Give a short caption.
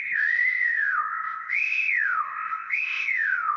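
Hill myna whistling.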